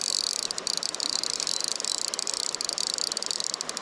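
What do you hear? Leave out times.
Rushing river riffle.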